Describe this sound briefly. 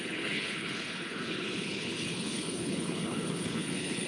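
Large-scale RC Aérospatiale Gazelle helicopter with a Jakadofsky Pro 6000 model turbine, flying with its turbine and rotors running steadily.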